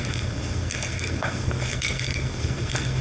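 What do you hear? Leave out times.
Hand-cranked pepper mill grinding peppercorns: faint scattered crunching clicks, a few sharper than the rest, over a low steady hum.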